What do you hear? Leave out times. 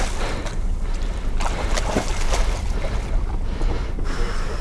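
Wind buffeting the microphone over water splashing and sloshing against the side of a boat, where a hooked giant trevally is being grabbed at the surface. The splashing comes in several louder surges.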